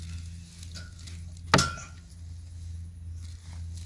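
A single sharp metallic click with a brief ringing tone a little under two seconds in, over a steady low hum: a hand knocking against the wire-mesh garden fence.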